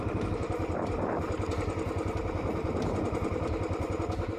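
Royal Enfield Classic 500's single-cylinder engine running at low speed, a steady even thumping.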